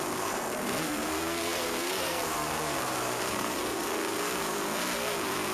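Suzuki RM250 two-stroke single-cylinder dirt bike engine running under throttle, its pitch rising and falling as the throttle is worked on the trail.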